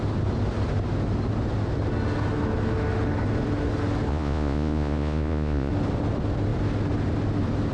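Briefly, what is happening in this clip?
Harley-Davidson V-twin motorcycle cruising at steady highway speed: a constant low engine drone with wind rushing over the microphone.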